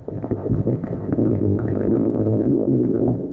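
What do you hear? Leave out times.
Scuba diver breathing through a regulator underwater.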